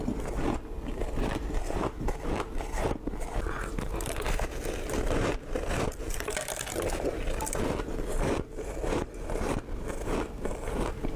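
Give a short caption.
Shaved blue ice being bitten and chewed close to a clip-on microphone: a dense, uneven run of crisp crunches and cracks.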